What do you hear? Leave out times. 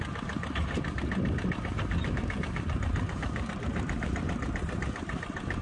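Kubota tractor's diesel engine running steadily at a constant speed.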